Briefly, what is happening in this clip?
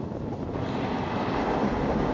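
An ALe 582 electric regional train running along the line, heard from an open window.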